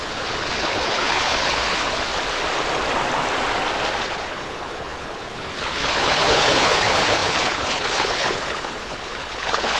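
Ocean waves washing onto a shore, the surf swelling and falling back three times a few seconds apart.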